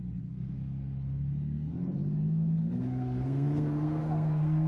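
Lifted Jeep Cherokee XJ's engine revving hard under load as it climbs a steep rock ledge. The engine is steady at first, then its pitch climbs about two seconds in and stays high.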